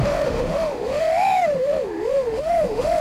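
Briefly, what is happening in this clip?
The brushless motors and propellers of a 5-inch FPV racing quadcopter (Racerstar BR2205 2300 kV motors) whine steadily, the pitch wavering up and down as the throttle changes.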